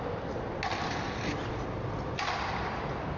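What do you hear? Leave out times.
BMX bike hitting and landing on a concrete ledge and brick paving.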